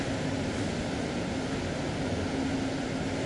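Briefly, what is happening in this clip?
Steady, loud drone of food-processing plant machinery and air handling, with a constant low hum.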